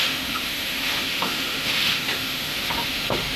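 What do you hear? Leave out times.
Browned ground chuck with onion, garlic and spices sizzling in a stainless steel pot while a wooden spatula stirs it.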